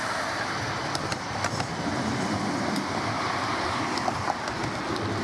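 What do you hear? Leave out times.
A 56-metre CAF Urbos low-floor tram passing close by, its wheels rumbling and clicking on the rails.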